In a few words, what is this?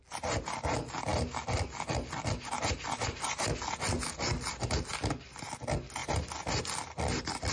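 rust scraping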